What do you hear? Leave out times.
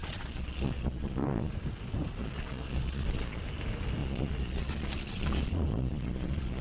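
Mountain bike descending a dirt downhill trail: steady rushing wind on the rider's camera microphone, with the tyres rolling over dirt and the bike rattling, swelling louder in a few faster stretches.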